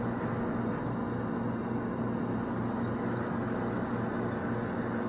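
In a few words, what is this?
hum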